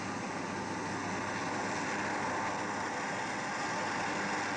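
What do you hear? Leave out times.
Eurocopter AS332 Super Puma helicopter taxiing: the steady high whine of its twin turboshaft engines over the noise of its turning main and tail rotors, loud and even throughout.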